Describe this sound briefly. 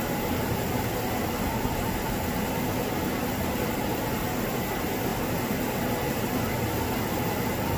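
Steady whirring hum and hiss of cooling fans on lab equipment, with a few faint steady tones running through it.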